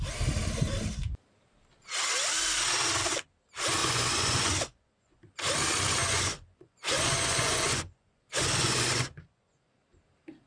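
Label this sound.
power drill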